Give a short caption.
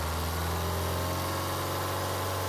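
Renault 1.9 dCi four-cylinder turbodiesel running on a test run after its cracked intercooler pipe was repaired.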